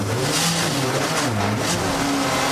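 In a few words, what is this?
car engine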